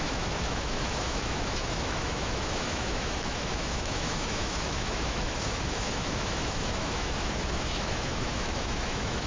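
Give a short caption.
Shrub foliage and mulch rustling.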